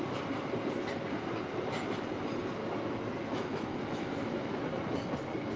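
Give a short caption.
A diesel-electric locomotive passes close by.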